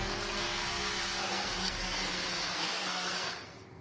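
Small quadcopter drone's electric motors and propellers running with a steady whir, fading away near the end.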